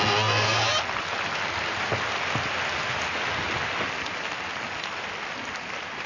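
Large arena crowd applauding, with a louder swell about half a second in, then slowly dying down.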